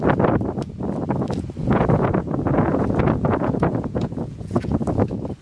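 Close handling noise of transplanting: hands pressing potting soil and moving thin plastic seedling cups, a dense run of rustles and small clicks that dips briefly near the end.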